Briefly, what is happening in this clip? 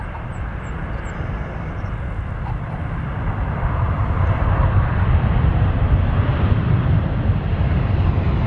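A Boeing 787-9 Dreamliner's jet engines during landing and rollout.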